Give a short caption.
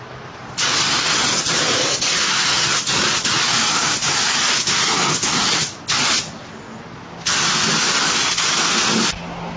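Air spray gun spraying sealer onto panels.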